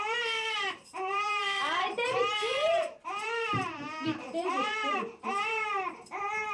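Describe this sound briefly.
Newborn baby crying.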